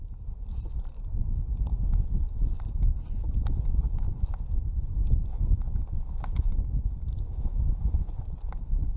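Daiwa Fuego spinning reel being cranked to take up line on a hooked fish, with irregular mechanical clicks and ticks from the reel, over a heavy rumble of wind on the microphone.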